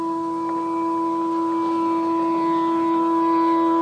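Background score: a single long held note, steady in pitch, slowly swelling louder.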